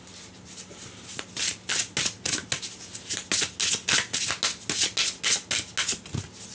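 Oracle of the Roses cards being shuffled by hand: a rapid run of crisp card snaps, about four or five a second, starting about a second in and stopping just before the end.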